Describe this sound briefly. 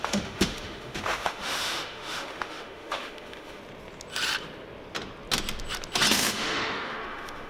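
Cordless impact driver with a half-inch socket tightening solar panel clamp bolts in a few short bursts.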